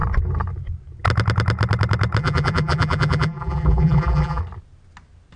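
Paintball marker firing a rapid string of shots, about a dozen a second for roughly two seconds, starting just over half a second in. Rustling noise comes before and after the burst and fades about four and a half seconds in.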